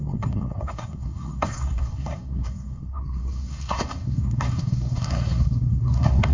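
Green plastic bottle of a homemade shrimp trap crackling and clicking in the hands as fishing line is tied onto it, scattered short clicks with the loudest near the end, over a steady low rumble.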